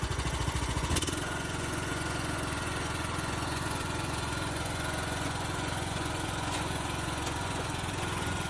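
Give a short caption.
Troy-Bilt riding lawn mower's engine starting.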